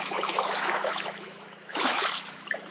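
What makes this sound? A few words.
water waves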